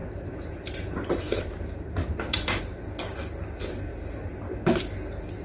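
Eating sounds: a metal spoon clicking and scraping against plastic food containers and dishes, with scattered soft mouth noises of chewing, a few sharp taps spaced irregularly, over a low steady hum.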